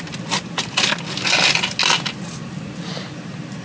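Loose coins clinking and jingling as change is gathered up by hand: a quick cluster of sharp clinks over the first couple of seconds, the loudest about a second in.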